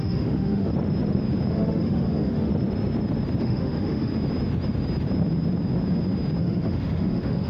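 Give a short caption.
Steady wind rush on the microphone with the road noise of a vehicle driving at speed.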